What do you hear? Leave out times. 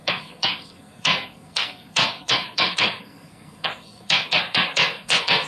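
Chalk writing on a chalkboard.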